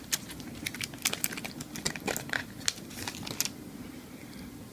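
Foil booster-pack wrapper crinkling while the cards are slid out of it: a run of scattered sharp crackles that die away about three and a half seconds in.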